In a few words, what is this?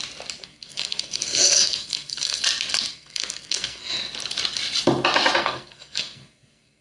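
candy wrapper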